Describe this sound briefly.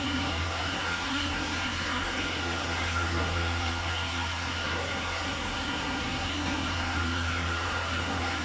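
Dual-action machine polisher running steadily with its pad on car paint, working in polishing compound: a continuous motor hum with a high, even whine over it.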